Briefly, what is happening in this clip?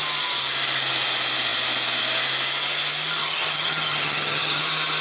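A 4-1/2-inch angle grinder with a flap disc sands the wooden scales of a knife handle down toward the steel. The motor runs steadily, its pitch wavering slightly, under a continuous abrasive rasp.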